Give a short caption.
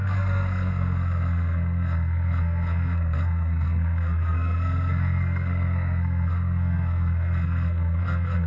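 Onboard sound of a Skip Barber open-wheel race car's engine running at steady revs.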